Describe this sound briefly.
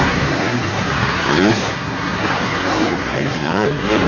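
250cc four-stroke motocross bikes racing, their engines revving up and down through the gears, with a few sharp rising sweeps as riders accelerate.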